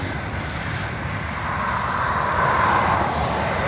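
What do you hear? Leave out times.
Motorway traffic passing close by.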